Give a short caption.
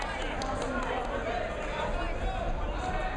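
Voices and shouts from the gym crowd and coaches throughout.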